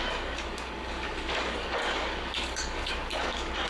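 Small dog chewing a hand-fed treat: several short crunching noises over a steady low hum.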